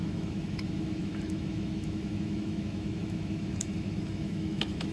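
Steady low hum of room noise, with about five faint, short clicks as the metal links of an expanding watch band are handled while a link pin is worked back into place.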